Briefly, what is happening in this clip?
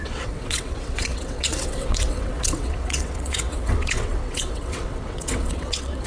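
Close-miked chewing of a KFC Zinger fried-chicken burger with its crispy breaded fillet.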